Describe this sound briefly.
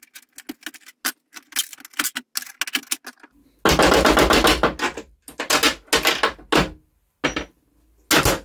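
Screwdriver, pliers and the dehumidifier's plastic housing clicking, scraping and knocking as the unit is unscrewed and its panels pried apart.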